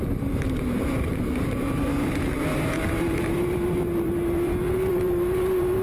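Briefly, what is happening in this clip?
Racing motorcycle engine heard close up from an onboard camera at race speed. Its pitch climbs with the throttle and drops off sharply several times as the rider shifts and rolls off for corners.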